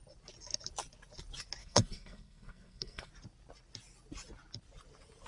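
Close, irregular light clicks and rustling from someone moving about and handling things, with sharper knocks at the start and about one and a half seconds in.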